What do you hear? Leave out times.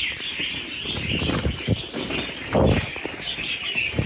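Red-whiskered bulbuls fluttering and flapping in a wire cage as a bird is handled, with rustling and knocks.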